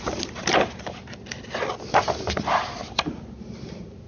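A page of a hardcover picture book being turned by hand: several paper rustles and light ticks over about three seconds.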